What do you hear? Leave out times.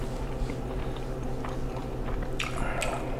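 Close-up eating sounds of a man slurping and chewing instant cup noodles, with small clicks of a fork against the cup.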